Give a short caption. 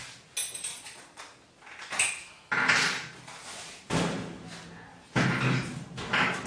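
Irregular knocks, bangs and thumps from handling and fitting a wall-hung kitchen cabinet.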